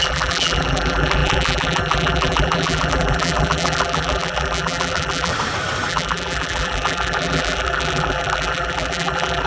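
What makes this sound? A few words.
farm truck engine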